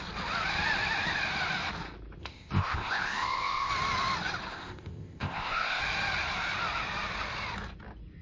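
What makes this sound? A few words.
RC car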